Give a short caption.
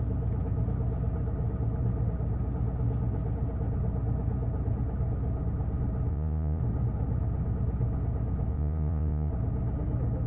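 Isuzu Erga city bus's inline-six turbo-diesel engine idling steadily, heard from inside the cabin, its pitch unchanging throughout.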